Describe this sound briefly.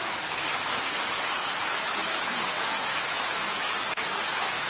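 Sustained applause from a large crowd of members of parliament clapping, steady and unbroken, with no pauses.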